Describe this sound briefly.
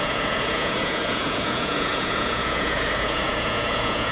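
Hand-held hair dryer running steadily, blowing a continuous hiss of air into a husky puppy's coat.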